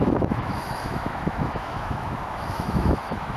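Wind buffeting the microphone outdoors: strong low rumbling gusts for the first moment, then a steadier rushing hiss with occasional low thumps.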